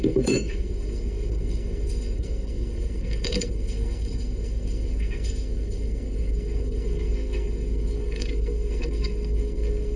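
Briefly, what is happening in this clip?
Metal clicks and clinks from a WEN 4-inch four-jaw lathe chuck as it is fitted and its jaws are set with a chuck key.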